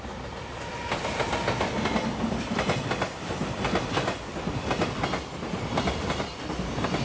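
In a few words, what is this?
freight train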